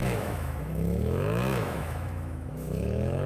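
Polaris RZR Turbo S engine revving up and falling back about three times as the side-by-side pulls away. It runs through a Flowmaster FX straight-through, fiberglass-packed muffler with a 4-inch tip, which gives a deep rumble.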